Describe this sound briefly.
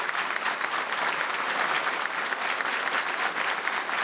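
A large seated crowd applauding, many hands clapping in a steady, unbroken stream.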